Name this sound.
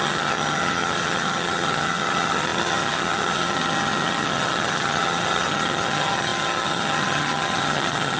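outboard motor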